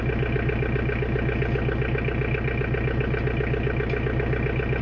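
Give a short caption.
Mahindra tractor's diesel engine idling steadily.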